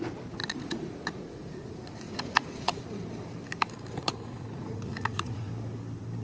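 Scattered sharp clicks and light crackles, irregular and faint, over a faint steady low hum.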